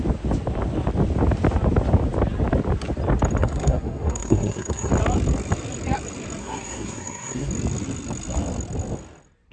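Wind buffeting the microphone aboard a racing catamaran under sail, with steady rushing noise and a stream of small rattles and clicks from the boat. It cuts off suddenly near the end.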